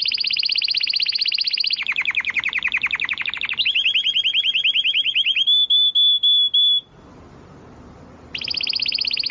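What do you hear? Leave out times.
Canary singing loudly in long phrases of fast trills and rolls, high-pitched, with short pauses between phrases and a held whistled note shortly before the last pause.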